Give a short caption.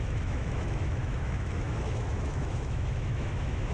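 Steady, loud wind buffeting on a GoPro microphone at speed, with a heavy low rumble, over the hiss of a snowboard's base and edges sliding on hard snow.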